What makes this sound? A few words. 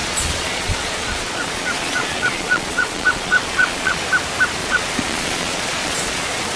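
trogon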